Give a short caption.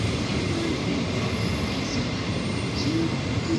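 Hopper wagons of a twenty-car limestone freight train rolling steadily through a station: a continuous rumble of steel wheels on the rails, with faint wheel squeals now and then.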